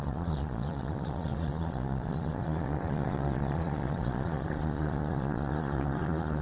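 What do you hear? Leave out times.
Distant approaching Norfolk Southern freight train with diesel locomotives leading: a steady low rumble with a constant low drone, slowly growing a little louder.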